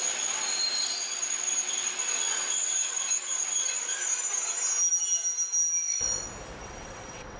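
Vintage passenger coaches rolling past at close range, their wheels squealing on the rails with several steady high-pitched tones over the rolling noise. The sound drops away abruptly about two-thirds of the way through, leaving a quieter steady background.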